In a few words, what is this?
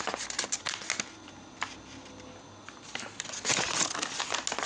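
paper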